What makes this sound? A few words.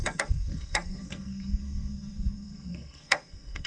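boat handling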